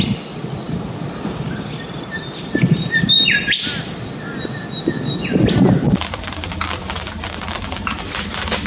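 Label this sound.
bird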